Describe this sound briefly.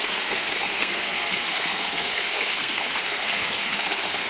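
Mountain stream running over shallow rock cascades: a steady rush of water.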